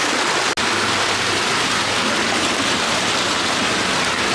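Steady splashing of water from the pool's small fountain jets. The sound drops out for an instant under a second in.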